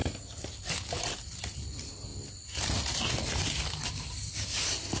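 Leaf litter, vines and twigs rustling and crackling close to the microphone as they are moved about, with a few sharp clicks and snaps.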